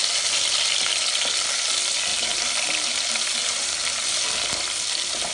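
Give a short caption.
Chopped garlic and sliced onion frying in hot olive oil in a stainless steel pot: a loud, steady sizzle, stirred with a wooden spoon.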